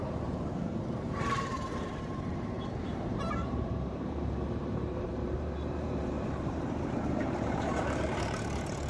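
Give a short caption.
Steady engine and road noise of a vehicle driving along a highway.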